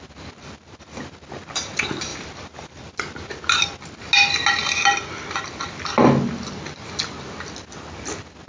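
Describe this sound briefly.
Metal spoon clinking and scraping against a white bowl as soup is spooned out.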